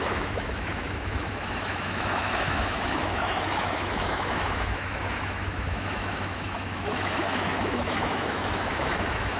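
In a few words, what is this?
lake waves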